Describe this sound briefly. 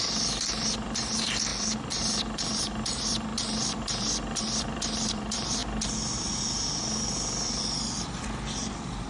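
Oxygen aqua jet peel facial machine running with a steady hum and a hiss of air from its handpiece.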